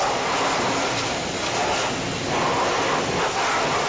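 Steam jenny pressure-washer wand spraying a jet of hot water against a bus's front axle and chassis: a loud, steady hiss and spatter that wavers slightly as the jet moves over the metal.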